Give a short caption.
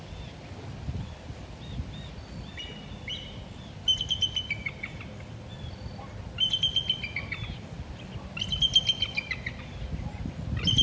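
Bald eagle calling from a perch.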